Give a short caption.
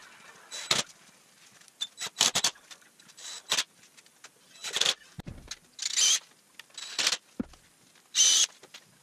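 Cordless drill driving screws into wooden boards.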